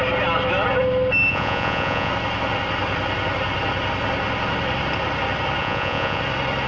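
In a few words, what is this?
CB radio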